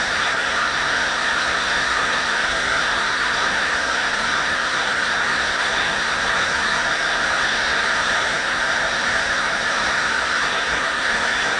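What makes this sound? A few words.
road noise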